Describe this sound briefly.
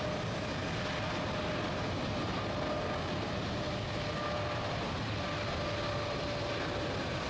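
Jet airliner's engines at takeoff power during the takeoff roll.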